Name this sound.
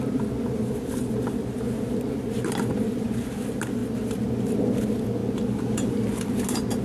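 camp stove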